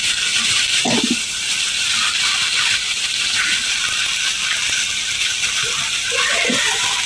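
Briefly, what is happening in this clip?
Malabar spinach and vegetables frying in hilsa fish oil in a pan: a steady sizzle, with scattered knocks in the pan.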